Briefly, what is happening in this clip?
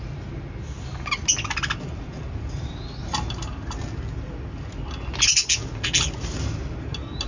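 Young budgerigars chattering and chirping.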